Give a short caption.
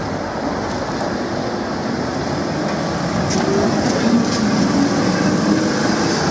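Old yellow Lisbon Remodelado tram rolling past close by on its rails, with its wheel and running noise swelling as it nears.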